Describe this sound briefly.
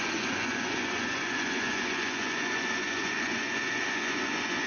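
Countertop blender blending frozen banana with yogurt into an ice-cream mix. A few light knocks come as the jar is seated on the base.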